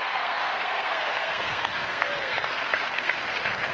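Large crowd in stadium stands applauding steadily, with a few scattered voices calling out.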